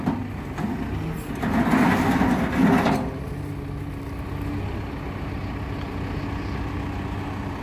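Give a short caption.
Cat 430F backhoe loader's four-cylinder diesel engine running steadily.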